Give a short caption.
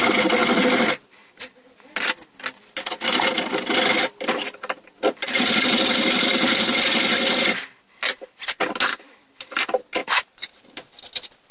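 Metalwork on small steel lock parts held in a bench vise.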